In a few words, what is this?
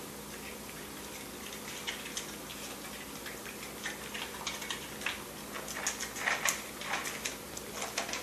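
dog eating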